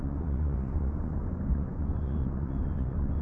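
Steady low rumbling noise of wind on the microphone while an angler holds his rod over open water. A few faint, short, high chirps come in the second half.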